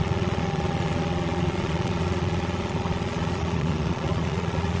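Small engine on a fishing boat running steadily with an even, fast chugging.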